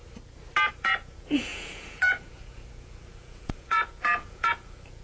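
Touch-tone keypad beeps from a phone calling app as a number is dialed digit by digit, about seven short beeps at uneven spacing, with one sharp click a little before the last four.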